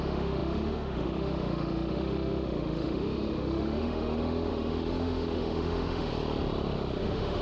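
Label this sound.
ATV engine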